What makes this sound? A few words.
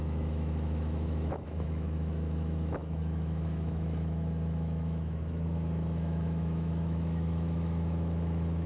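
truck engine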